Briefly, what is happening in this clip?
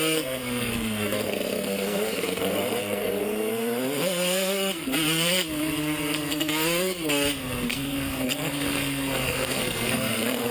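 Kawasaki 125 two-stroke enduro bike engine heard close up from a camera mounted on the bike, revving hard and easing off over and over.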